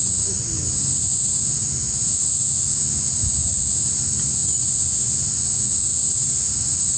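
Insects keep up a steady high-pitched chorus that swells and fades gently, over a low steady rumble.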